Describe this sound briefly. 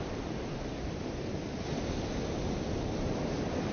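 Rough sea surf breaking steadily on a sandy beach, with wind rumbling on the microphone.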